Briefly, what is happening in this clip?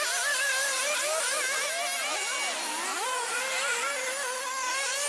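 Several 1/8-scale nitro RC buggies racing at once: their small two-stroke glow engines whine at high pitch and rev up and down constantly, the pitches overlapping into one continuous buzzing din.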